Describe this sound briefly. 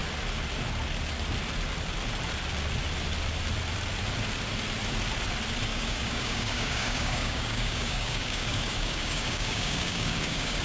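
Heavy rain falling on a car, heard from inside the cabin while driving, mixed with steady tyre noise on the flooded road.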